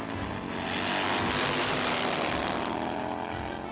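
Two Harley-Davidson motorcycles at full throttle on a drag-strip run. The engines rise to a loud pass about one and a half seconds in, then fall in pitch and fade as they pull away.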